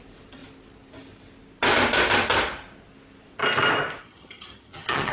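Spatula knocking and scraping against the stainless-steel bowl of a kitchen machine, a quick run of taps about one and a half seconds in. Then a clatter with a short ring as the spatula is laid on a plate, and another knock a second later.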